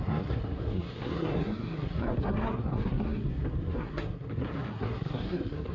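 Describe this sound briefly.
Motorcycle engine running, its pitch rising and falling, with wind rushing over the microphone.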